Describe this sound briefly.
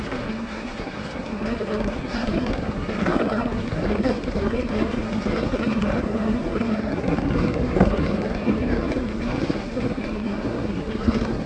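KTM Ultra Fire 27.5 mountain bike's tyres rolling steadily over leaves, gravel and cobbles, with wind noise on the action-camera microphone. Short knocks and rattles from the bike come through here and there as it rides over bumps.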